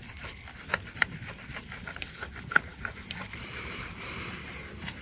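Wet paper towel faintly wiping across a helmet's plastic visor, with a few light clicks and a soft rubbing hiss near the middle.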